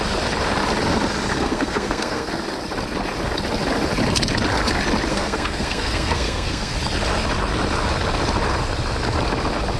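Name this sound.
wind noise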